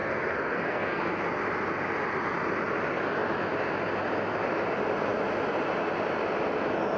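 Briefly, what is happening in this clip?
Jet engines of a Boeing 737-700 taxiing at low thrust, its CFM56-7B turbofans giving a steady loud rush.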